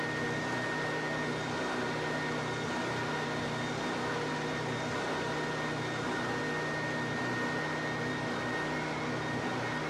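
WEN 6523 oscillating belt and spindle sander running steadily with its sanding belt fitted and no workpiece on it, while the belt tracking is being adjusted.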